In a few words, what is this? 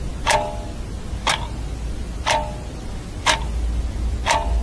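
clock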